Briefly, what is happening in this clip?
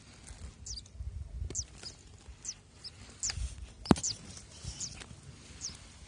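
Crested lark nestlings begging in the nest: thin, high cheeps, each a short falling note, repeated again and again. A few low bumps and clicks from handling come in between.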